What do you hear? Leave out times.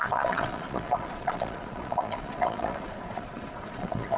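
Truck heard from inside the cab as it creeps along a rough dirt trail: a low steady drive noise with frequent clicks, knocks and rattles as it works over the bumps.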